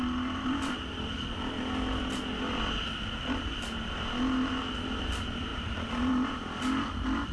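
Dirt bike engine running on the move, its note swelling and easing as the throttle is worked, over a heavy low wind rumble on the microphone and scattered sharp clicks.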